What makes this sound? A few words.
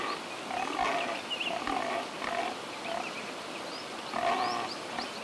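pig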